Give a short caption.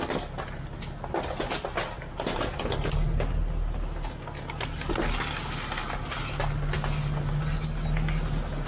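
Off-road vehicle's engine running low and steady while driving on a rough trail, with many sharp clicks and knocks over it.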